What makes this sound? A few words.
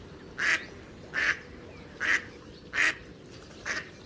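duck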